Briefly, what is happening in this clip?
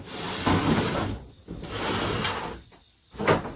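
Sliding storm shutters (amado) and windows being pushed open by hand.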